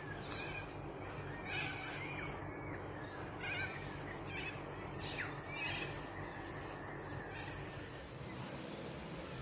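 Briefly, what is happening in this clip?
Insects droning in a steady, high-pitched chorus.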